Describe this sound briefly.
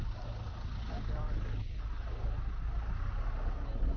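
Busy city street ambience: motor vehicles running close by, with a steady low engine rumble, and indistinct voices of passers-by.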